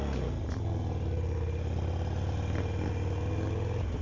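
Harley-Davidson Sportster 1200 Roadster's air-cooled V-twin engine, heard from the rider's seat, dropping in pitch in the first half second as the bike slows. It then runs steadily at low speed, and its note changes again near the end.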